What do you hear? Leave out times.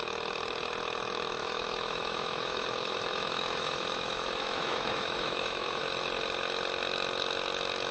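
Homemade scooter's 79cc single-cylinder engine running under way through its custom header, the note rising and falling slowly with speed.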